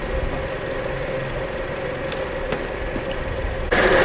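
Vehicle engine idling steadily under a constant mid-pitched hum, with a couple of faint clicks midway. Near the end a much louder rush of noise cuts in abruptly.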